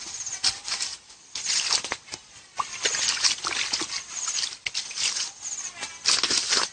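A hoe digging in a shallow muddy stream: the blade scrapes and scoops wet mud, with feet squelching in mud and water, in scattered irregular rustles and splashes. The loudest wet hit comes about five and a half seconds in.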